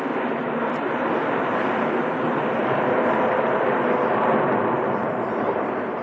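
Jet noise from a formation of six twin-engine F/A-18 Super Hornets passing overhead: a steady, loud rushing sound.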